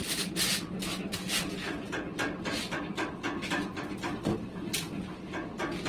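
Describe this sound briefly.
A long grass broom sweeping wet cow dung across a concrete cattle-shed floor.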